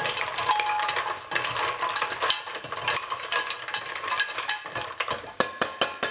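Raw mussels in their shells stirred with a wooden spoon in a stainless steel pot, the shells clattering against each other and the pot in a dense run of clicks that thins to a few separate knocks near the end.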